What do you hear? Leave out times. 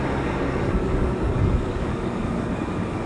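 Motorcycle engine running steadily on the move, with road and wind noise.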